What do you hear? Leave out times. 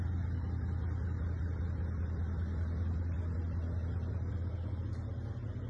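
Scania truck engine running with a deep, steady rumble that grows louder as the truck pulls out toward the microphone.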